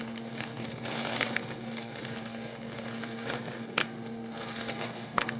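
Plastic crinkling from a deli package of provolone cheese slices and a plastic food-handling glove as the slices are pulled out, with two short ticks in the second half over a faint steady hum.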